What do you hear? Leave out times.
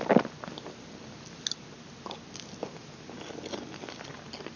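Close-miked eating of a strawberry cream cake.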